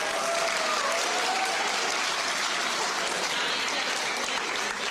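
Large audience of students applauding, a dense, steady patter of many hands clapping in a hall.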